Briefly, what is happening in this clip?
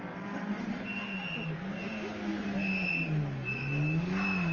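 Rally car engine at speed.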